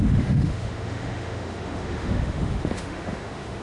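Wind buffeting the camera's microphone in a low rumble, with stronger gusts in the first second, then steadier.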